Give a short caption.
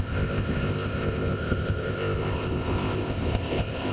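Motorcycle engine heard from the rider's own bike under way, with heavy wind rush on the microphone.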